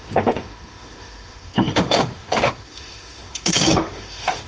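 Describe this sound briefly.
Scattered knocks and clunks of a wooden lever board and G-clamped steel as thin steel is bent over an angle-iron edge in a homemade bending jig, some in quick clusters.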